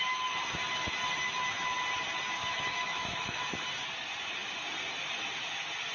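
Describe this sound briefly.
Sawmill headrig saw running and cutting through a log fed on a rail carriage: a steady machine noise with a whine that stops and starts again several times as the cuts go through.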